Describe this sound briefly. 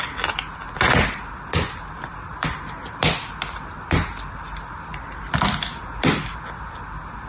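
Pieces of dry, hard soap snapping and crumbling between the fingers: a run of sharp, crunchy cracks.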